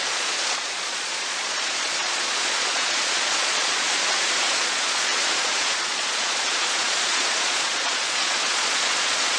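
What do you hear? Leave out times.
Waterfall splashing down over rock ledges: a loud, steady rush of falling water.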